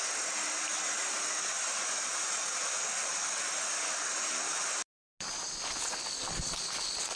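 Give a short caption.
Rainforest ambience.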